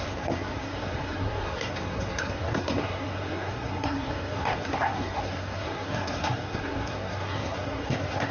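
Scattered metal clinks and knocks as a new front hub and bearing assembly for a Chevy K2500 is set into its brake rotor and the two are lined up and handled, over a steady low hum.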